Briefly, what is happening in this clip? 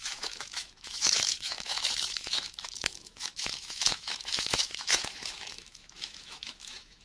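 Thin plastic lollipop wrapper crinkling and tearing as it is pulled off a hard-candy lollipop by hand.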